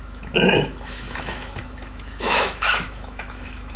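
Close-up sounds of eating by hand: two loud slurps, about half a second in and about two and a half seconds in, with small clicks and rubbing of fingers on food and plates between them.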